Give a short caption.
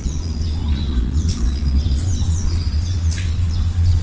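Nature ambience: small birds chirping continually over a low steady rumble.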